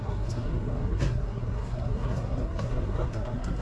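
Airport terminal ambience: a steady low rumble with indistinct background voices and a few scattered clicks.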